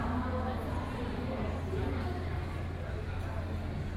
Taipei EXPO Park, Taiwan - soundwalk
Walking through the bazaar
Taipei City, Taiwan, April 2014